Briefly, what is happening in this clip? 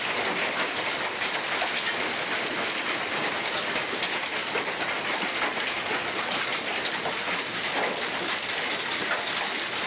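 Hail mixed with heavy rain pelting a pickup truck, roofs and pavement.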